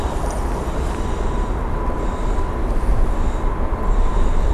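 Wind buffeting the microphone outdoors, a steady low rumble that rises and falls slightly.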